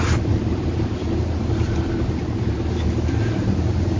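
A brief hiss of aerosol contact-cleaner spray right at the start, then a steady low hum.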